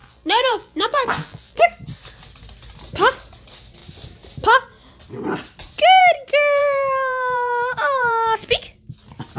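Small puppy barking in a string of short high yaps, then giving one long, drawn-out whining howl of about two and a half seconds, slightly falling in pitch and broken once near its end.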